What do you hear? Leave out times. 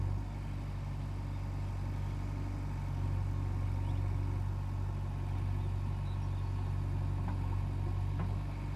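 JCB 3DX Eco backhoe loader's diesel engine running steadily as the backhoe arm digs, its note shifting slightly with the work.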